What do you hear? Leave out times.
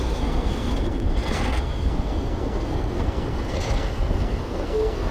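Freight train rolling by: steady rumble and wheel clatter over the rails, with a thin wheel squeal that slowly drifts up and down in pitch and a few sharp knocks along the way.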